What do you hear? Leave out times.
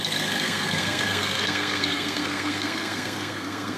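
Thunder rumbling from a weak thunderstorm.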